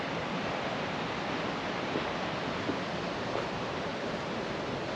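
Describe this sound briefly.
A stream rushing over rocks and small cascades: a steady, even rush of water.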